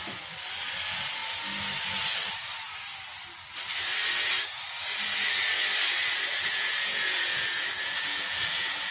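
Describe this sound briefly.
Steady whirring and hiss of a motor-driven machine, with a few brief dips in level.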